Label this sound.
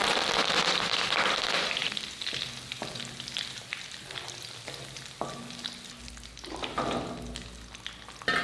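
frying oil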